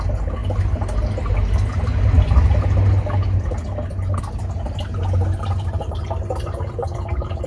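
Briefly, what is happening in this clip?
Water trickling and dripping steadily in a turtle tank, over a low rumble.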